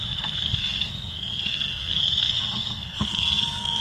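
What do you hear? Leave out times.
A dense chorus of spring peepers: many high peeps overlapping into a continuous ringing, over a low rumble.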